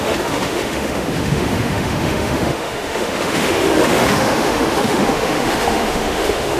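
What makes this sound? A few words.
ocean waves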